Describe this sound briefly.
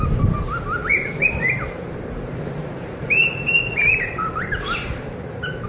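Cockatiel singing: runs of short, quick whistled chirps, many notes gliding down or up in pitch, with brief pauses between runs.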